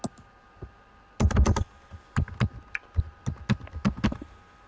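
Typing on a computer keyboard: a quick run of keystrokes about one and a half seconds in, then single keys pressed more slowly, one by one, for about two seconds.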